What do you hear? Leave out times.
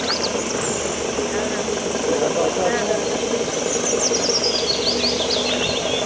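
A train's engine running with a steady drone as it moves slowly along the track, with birds chirping throughout.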